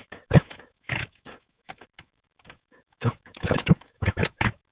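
Scissors cutting through a soft thermal pad: a series of short, irregular snips, faint and close.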